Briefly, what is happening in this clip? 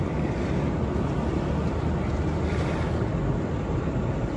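Steady rush of fast-flowing river water, mixed with wind on the microphone.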